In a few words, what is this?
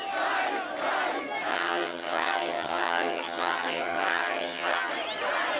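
crowd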